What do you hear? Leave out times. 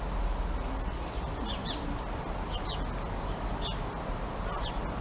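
Small birds chirping in short, high calls at irregular intervals, over a steady low rumble of wind on the microphone.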